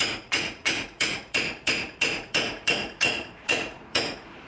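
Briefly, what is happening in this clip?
Ball-peen hammer tapping a metal setting tool down over a katana's tang to seat the guard. Each blow rings.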